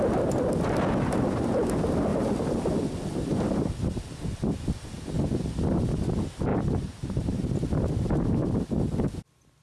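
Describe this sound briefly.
Wind buffeting the microphone outdoors.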